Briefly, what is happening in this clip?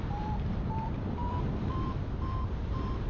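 Wind rushing over the microphone during paraglider flight.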